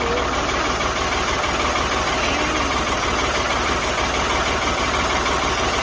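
Ford 4610 tractor's three-cylinder diesel engine idling steadily.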